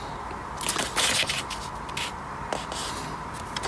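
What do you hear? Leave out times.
Soft paper rustling and handling noise from the pages of a paperback manga volume being touched and turned.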